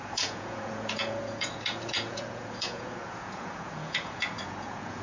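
Scattered sharp metallic clicks and clinks of steel transmission parts being handled and fitted inside the aluminium case of a Borg Warner T5 five-speed gearbox. The loudest comes about half a second in, the rest are spread over the next four seconds, over a low steady hum.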